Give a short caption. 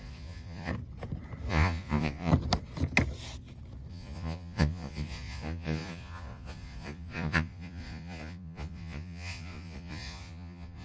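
Plastic interior trim panel at a car's door sill being fitted and snapped into its clips: irregular clicks, knocks and scrapes over a low rumble.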